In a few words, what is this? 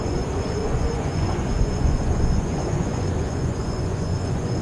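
insects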